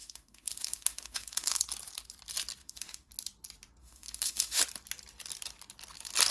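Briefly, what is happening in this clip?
Foil trading-card pack wrapper being torn open and crinkled, with irregular crackling and several louder rustling bursts as the pack is handled and the cards slid out.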